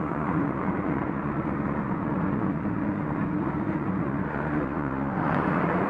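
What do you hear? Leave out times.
Motorcycle engine running at a steady pace with wind and road noise rushing past, a constant drone that holds without pause.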